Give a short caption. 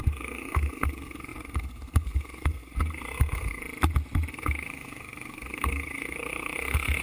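Dirt bike engine running along a trail.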